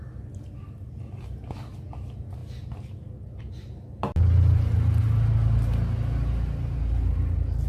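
Soft squishing and light clicks of fingers mixing rice and curry on a metal plate. About halfway through, a click is followed by a sudden, loud, steady low rumble that carries on and drowns out the hand sounds.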